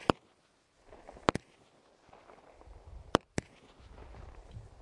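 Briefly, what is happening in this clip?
Consumer fireworks going off one after another.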